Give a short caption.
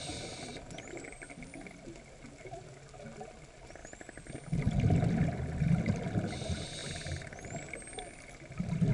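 Underwater.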